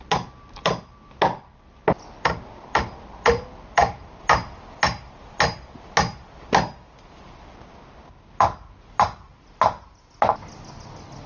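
Hammer blows on a doubled wooden 2x4 ledger board, sharp strikes about two a second. They stop briefly about six and a half seconds in, then a few more blows follow.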